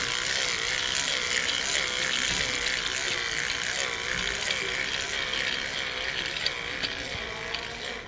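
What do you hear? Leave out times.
Battery-powered toy train running on plastic track.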